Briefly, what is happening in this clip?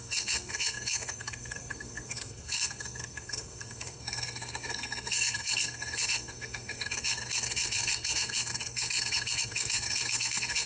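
Recorded seek chatter of a Miniscribe 8425S hard disk, played back by an Adafruit Audio FX Mini sound board through a small Adafruit 3885 speaker. It is rapid, irregular clicking and ticking that comes in busier and quieter stretches, over a faint steady hum. This is an imitation of the classic hard-disk activity sounds of a 68K Macintosh booting.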